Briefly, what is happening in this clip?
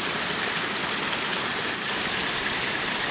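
Steady rushing of flowing water, with faint high chirps now and then.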